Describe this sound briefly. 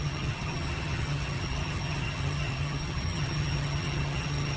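A towbarless aircraft tug's engine drones heavily during an Airbus A320 pushback, under the aircraft's steady high turbine whine.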